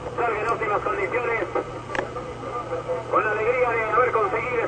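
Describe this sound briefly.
Speech over a narrow, telephone-quality remote broadcast line, thin and muffled, running on with short pauses.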